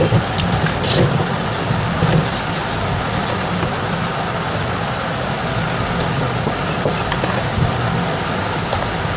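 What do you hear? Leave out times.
Handling noise from an opened smartphone and small tools on a workbench.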